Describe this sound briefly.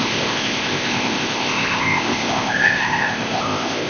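Steady rushing of falling water, an even hiss with no breaks.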